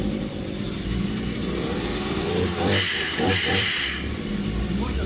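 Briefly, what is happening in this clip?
Small petrol engine of a multi-tool pole chainsaw idling.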